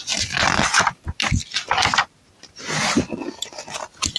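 Paper rustling and rubbing as a picture book is handled and its pages turned, with a string of short scrapes and clicks from the book and phone being moved, and a longer rustle about three seconds in.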